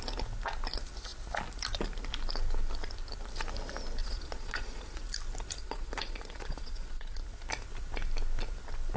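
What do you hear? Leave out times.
Close-up chewing and crunching of frozen matcha ice, with many sharp, irregular cracks as the ice breaks between the teeth.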